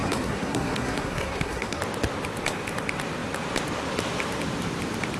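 Steady hiss of water, sea or rain, studded with many small crackling ticks at irregular intervals.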